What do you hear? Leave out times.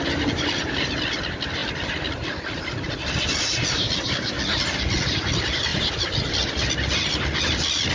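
A large flock of gulls calling all at once.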